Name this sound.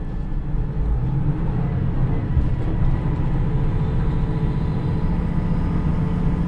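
diesel railcar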